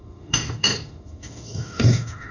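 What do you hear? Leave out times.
Dishes and kitchen utensils clattering and clinking against a plate, a tray and a metal grill pan, in short separate bursts.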